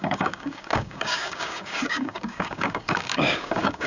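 A small weathered wooden hatch with rusty iron strap hinges being pushed shut by hand against a barn's board wall: old boards scraping and knocking, with a sharp knock about a second in and a cluster of knocks near the end.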